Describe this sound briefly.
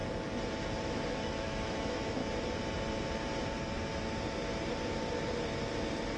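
Kawasaki H2R's supercharged inline-four engine held at high revs in sixth gear near its top speed of about 400 km/h, a steady whine over heavy wind rush.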